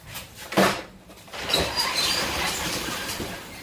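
A cardboard box set down hard on a conveyor ramp with a loud thud just under a second in, followed by about two seconds of steady rattling as boxes run down the ramp.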